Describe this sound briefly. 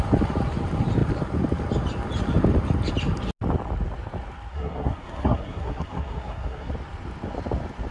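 Wind buffeting an action camera's microphone while riding a road bicycle.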